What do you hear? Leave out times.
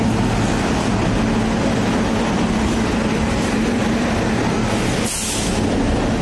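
WAP-5 electric locomotive hauling a Duronto Express along a station platform, a steady loud rumble of the train on the rails as the locomotive comes by and the coaches roll past.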